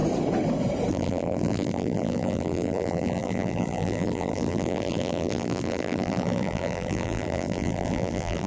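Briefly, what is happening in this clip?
Diesel-hauled passenger train passing close by, its coaches' wheels clattering over the rails in a steady heavy rumble.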